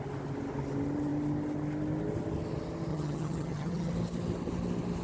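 Outboard motor driving a small boat at speed, running steadily under load; its pitch rises a little over the first two seconds, then holds.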